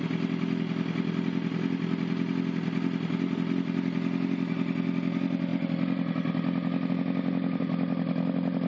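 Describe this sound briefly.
2008 Kawasaki ZX-10R's inline-four engine idling steadily through a Racefit slip-on exhaust.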